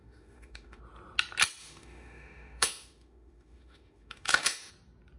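Sharp metallic clicks from the action of unloaded Glock 9mm pistols being handled: two close together, another a little over a second later, then a quick cluster of several near the end.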